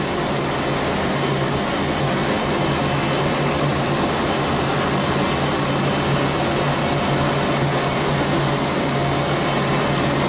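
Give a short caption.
Steady industrial noise of a copper-rod continuous casting machine running: an even roar with a few faint steady hums.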